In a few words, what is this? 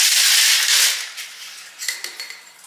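cocktail shaker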